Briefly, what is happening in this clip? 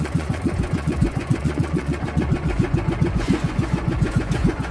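Small outrigger fishing boat's engine running steadily under way while trolling, a fast even beat of exhaust pulses.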